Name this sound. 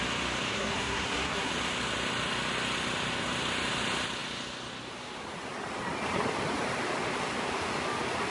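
waterfall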